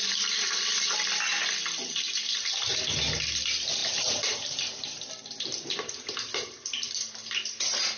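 Whole spices (cumin, cardamom, cloves, cinnamon and bay leaves) sizzling and crackling in hot oil, loud at first and dying down over several seconds. A dull low bump about two and a half seconds in.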